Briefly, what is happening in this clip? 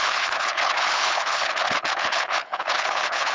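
Wind buffeting the microphone during a motorcycle ride: a thin, steady hiss with dense crackling.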